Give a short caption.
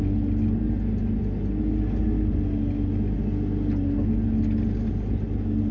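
Hyundai 140 wheeled excavator's diesel engine running steadily, heard from the operator's cab as the boom and bucket work.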